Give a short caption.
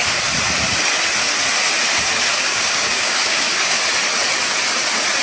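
Small natural waterfall falling in a narrow stream down a rock face into a pool: a steady rushing, splashing hiss.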